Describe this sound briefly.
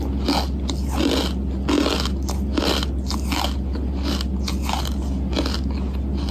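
Close-miked crunching and chewing of hard charcoal chunks.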